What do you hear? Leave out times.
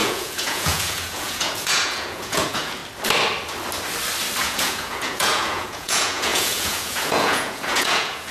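A two-handed machete of pattern-welded (Damascus) high-carbon steel chopping into the trunk and branches of a small conifer tree.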